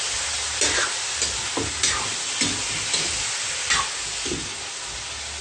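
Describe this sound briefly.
Pork pieces sizzling as they fry in a wok over a wood fire, with scattered clicks and scrapes of a metal spatula against the pan.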